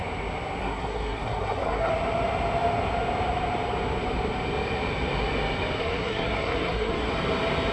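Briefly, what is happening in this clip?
Trenord double-deck electric train running past a station platform: a steady rumble of wheels on rails with a faint whine that wavers slightly in pitch, growing gradually louder.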